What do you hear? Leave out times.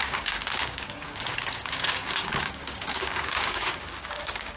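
Thin clear plastic bag crinkling and rustling in rapid, irregular crackles as it is handled and pulled over a plastic seedling tray.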